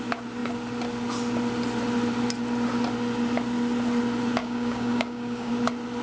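Wooden spatula stirring khoya into onion-tomato masala in a nonstick frying pan: a light sizzle with scattered clicks of the spatula against the pan, over a steady hum.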